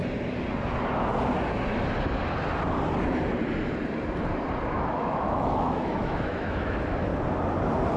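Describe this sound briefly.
Wind rushing over the microphone while riding along a road, with passing vehicles swelling past again and again.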